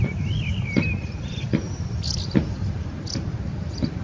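Small birds chirping and twittering: a short warbling call in the first second and a half, then several brief high chirps. Under them runs a steady low rumble with a few dull thumps.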